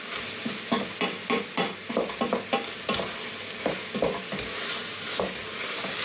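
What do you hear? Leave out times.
Wooden spoon stirring carrots and celery frying in a large stainless steel pot, with a steady sizzle and many short knocks and scrapes of the spoon against the pot.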